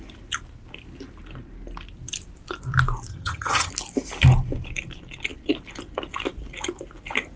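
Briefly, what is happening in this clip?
Close-miked biting and chewing of roast chicken: a dense, irregular run of short mouth clicks and smacks, with a few louder bites.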